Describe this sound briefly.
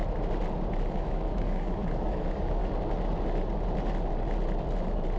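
Steady, loud wind noise buffeting the rider's camera microphone as the bicycle descends at speed, mostly deep rumble.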